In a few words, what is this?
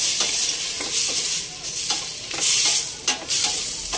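sautéing food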